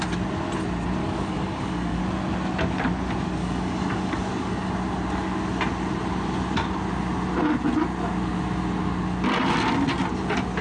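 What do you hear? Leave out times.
JCB 3DX backhoe loader's diesel engine running steadily under load as the backhoe works, with intermittent sharp clanks and scrapes from the steel bucket and arm.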